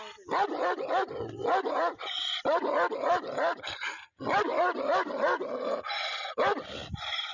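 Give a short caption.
Large black dog barking angrily.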